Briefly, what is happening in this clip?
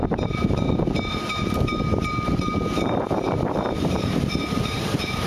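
Articulated Saxon IV K narrow-gauge steam locomotive and its coaches passing close by on a curve, rumbling with many sharp clicks.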